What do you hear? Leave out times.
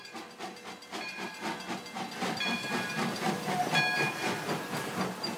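Grade-crossing bell ringing steadily.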